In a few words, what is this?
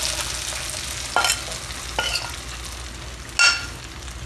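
frying chicken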